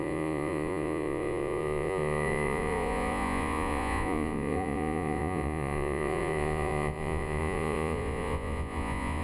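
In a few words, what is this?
motorcycle engine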